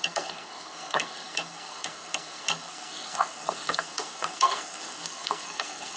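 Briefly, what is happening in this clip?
Vegetables sizzling in a frying pan while a wooden spatula stirs and knocks against the pan, giving many sharp clicks over a steady hiss.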